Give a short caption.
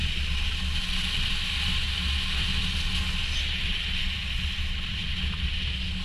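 Car driving along a snow-covered road, heard from a camera on its roof: a steady low rumble with a hiss above it.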